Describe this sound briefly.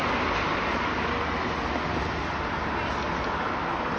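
Steady city noise, a constant rushing hiss.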